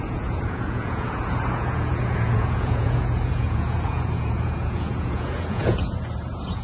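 Steady low hum of an idling engine, with two short knocks near the end.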